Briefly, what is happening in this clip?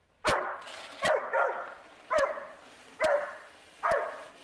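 A dog barking in play at a snow shovel as it is pushed through the snow.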